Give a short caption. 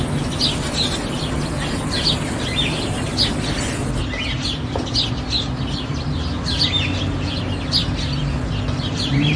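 Small birds chirping over and over, with chickens clucking at times, over a steady low hum.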